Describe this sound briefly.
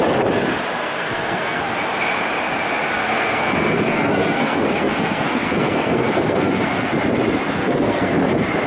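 Boeing 747-400's four Pratt & Whitney PW4000 turbofans passing close on final approach.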